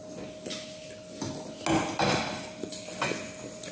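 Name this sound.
cutlery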